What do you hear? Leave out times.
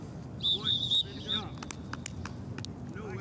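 Scattered shouts and calls of players across an outdoor playing field over steady background noise.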